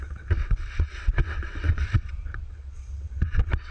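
Irregular knocks and bumps over a low rumble: handling noise from a camera on the end of a wooden pole being jostled and moved about.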